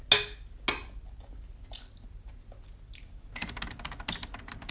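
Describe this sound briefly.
Close-up eating sounds: chewing, with a fork and knife clinking and scraping on a plate. There are sharp clinks now and then.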